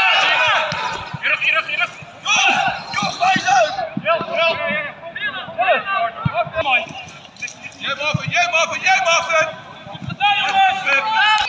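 Voices calling out and talking across a football pitch during play, in short bursts with brief gaps, and a few faint knocks in between.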